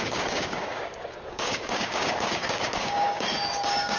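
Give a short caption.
Rapid handgun fire in fast strings of shots through a practical pistol stage, with steel targets ringing briefly when hit.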